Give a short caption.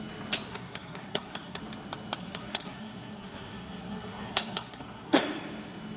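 Pulsed jewelry laser welder firing on a metal piece.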